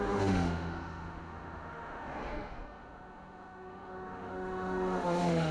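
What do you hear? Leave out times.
Heavy wind rush and the steady high-rpm note of a Suzuki GSX-R150's single-cylinder engine running near top speed.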